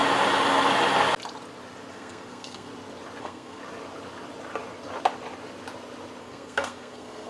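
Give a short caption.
Immersion hand blender running in a wet tomato chutney in an aluminium pot.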